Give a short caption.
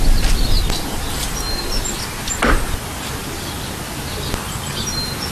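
Wind blowing across the microphone in gusts.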